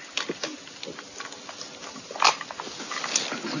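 A man gulping down a drink from a glass: a few soft swallowing and gulping sounds scattered across a quiet stretch.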